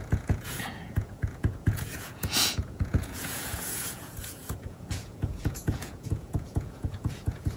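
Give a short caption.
Fine-tip felt pen dotting onto a paper cutout on a craft mat.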